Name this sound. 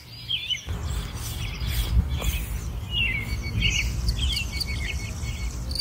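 bird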